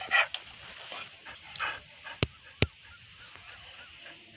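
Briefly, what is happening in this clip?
Indian Spitz barking.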